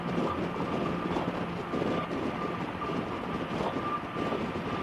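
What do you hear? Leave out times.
Harley-Davidson V-twin motorcycle cruising at road speed: a steady engine drone under a constant rush of wind.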